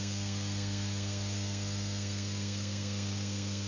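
Steady electrical mains hum with a constant hiss on the recording, and a thin high-pitched whine that jumps higher about two seconds in.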